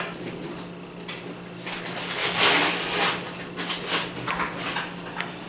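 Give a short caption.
Small metal clicks and scrapes of a steel pick working against a Craftsman 1/2" ratcheting breaker bar adapter, pushing down its spring-loaded detent ball while the selector ring is slid over it. The light taps come scattered.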